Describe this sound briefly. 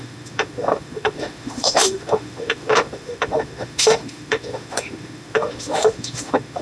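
Hands handling small cardboard trading-card boxes on a tabletop: irregular light taps and clicks as the boxes are shifted and set down.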